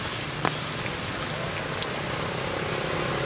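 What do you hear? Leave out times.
Steady rain falling through the forest canopy over a low, steady hum, with a few sharp ticks of drips or snapping twigs.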